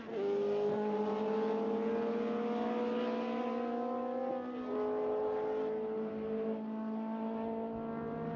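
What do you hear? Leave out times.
Cosworth DFV V8 race engine of a 1975 Ligier JS2 accelerating hard through the gears.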